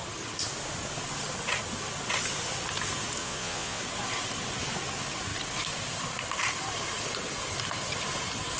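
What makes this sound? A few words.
clicks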